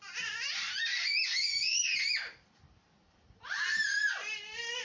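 Young children shrieking with laughter in play: two long, high-pitched squeals, the second starting about three and a half seconds in.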